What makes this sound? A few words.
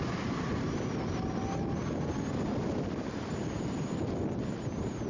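car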